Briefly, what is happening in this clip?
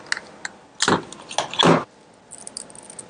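A handheld label maker and its printed label tape being handled: a few sharp clicks and snaps.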